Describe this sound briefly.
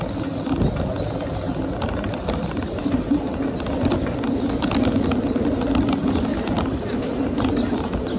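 Steady road and wind noise of a bicycle being ridden on a park road, with a continuous low hum and scattered clicks and knocks.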